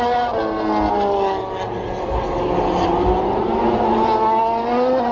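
Several Grand Prix racing motorcycle engines at high revs, their pitch climbing and then dropping sharply again and again as they shift up through the gears.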